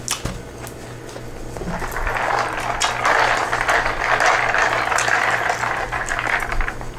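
A plastic tumbler being shaken, its contents rattling and sloshing, for about five seconds starting about one and a half seconds in.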